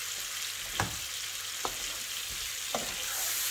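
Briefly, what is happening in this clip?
Chopped tomatoes and sliced green chillies sizzling in butter and oil in a frying pan on a high flame, while a wooden spatula stirs them and knocks against the pan many times.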